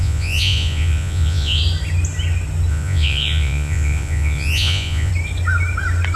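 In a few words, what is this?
bird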